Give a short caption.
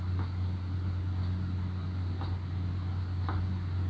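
Chalk tapping and scraping on a blackboard as a word is written.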